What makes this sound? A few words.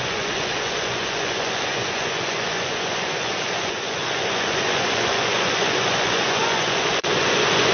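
river rapids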